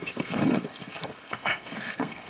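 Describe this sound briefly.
Hands working in a car's engine bay among hoses and wiring.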